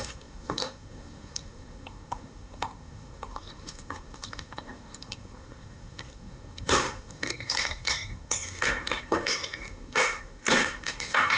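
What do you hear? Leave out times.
Plastic slime containers being handled and opened, giving sharp clicks and snaps of their lids.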